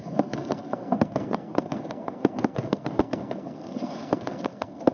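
Fireworks display: aerial shells bursting in quick, irregular succession, several sharp bangs a second, with a brief crackling hiss about three and a half seconds in.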